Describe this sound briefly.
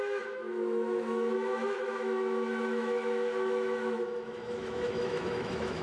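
Shay geared steam locomotive's whistle blown in two long blasts.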